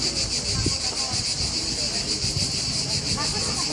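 Cicadas shrilling steadily, a loud high-pitched drone that throbs rapidly, with faint voices of people talking beneath it.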